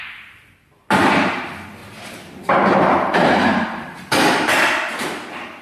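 Pool cue tip striking the cue ball and a sharp click as it hits the red ball. Then four loud knocks, each trailing off in a rolling rumble, as the potted ball drops into the pocket and runs through the inside of the table.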